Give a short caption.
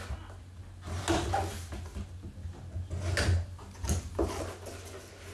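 Gloved hands handling trading cards and a cardboard card box on a table: irregular soft taps, rustles and scrapes over a steady low hum.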